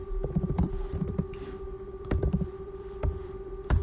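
Typing on a computer keyboard: irregular keystrokes, with one sharper click near the end, over a steady faint hum.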